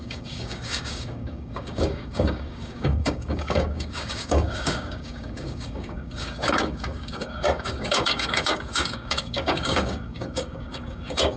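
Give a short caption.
Irregular clicks, taps and knocks of metal parts and tools being handled as bolts are started by hand.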